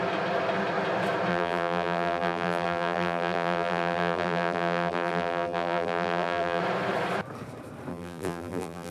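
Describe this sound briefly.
Steady mechanical drone, like an idling engine, holding an even pitch and level.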